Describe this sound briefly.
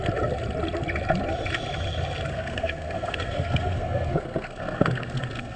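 Underwater sound of a scuba diver's breathing through the regulator.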